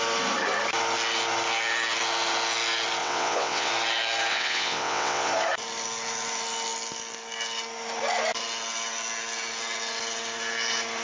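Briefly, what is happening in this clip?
Power tools working wood.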